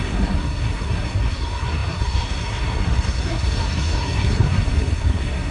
Praha, Zizkov, freight train - train in the distance
23 June 2011